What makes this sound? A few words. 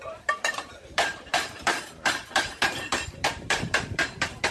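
hammer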